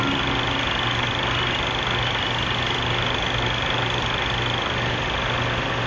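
Steady hiss and low hum from a Bell & Howell 16 mm projector's optical soundtrack running through the silent end of the film, after a last tone fades out within the first second.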